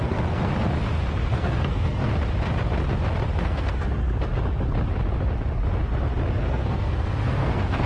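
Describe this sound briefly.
Wind buffeting the microphone of a Zero FXE electric motorcycle ridden at road speed: a loud, steady whoosh, heaviest in the low end, with no engine note.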